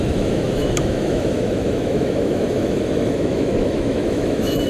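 Steady low rushing noise of churning water below a dam, with a couple of faint ticks about a second in and near the end.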